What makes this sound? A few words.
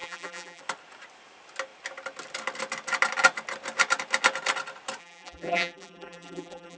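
screwdriver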